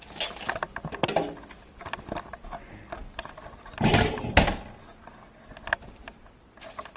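Scattered clicks and knocks of objects being handled, with one louder clatter about four seconds in.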